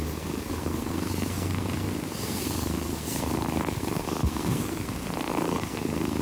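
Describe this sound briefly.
A two-month-old kitten purring softly and steadily.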